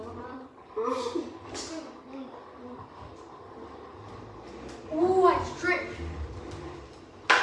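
Children's voices: indistinct exclamations about half a second in and again around four and a half to five and a half seconds in, followed by a short sharp sound near the end.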